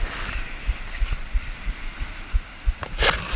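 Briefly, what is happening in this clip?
Rough sea breaking on rocks.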